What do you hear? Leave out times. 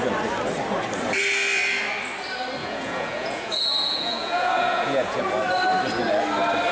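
A basketball bouncing on a hardwood gym floor, with the chatter of spectators echoing around the gym.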